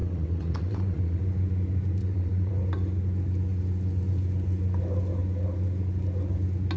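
Diced onions sizzling in hot oil in a pan as they are stirred with a wooden spoon, with a few sharp clicks of the spoon against the pan. A steady low hum runs underneath and is the loudest sound.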